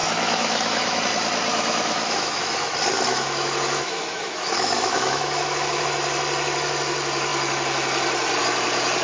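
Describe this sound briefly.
John Deere 4755's six-cylinder diesel engine running steadily while pulling a five-furrow plough.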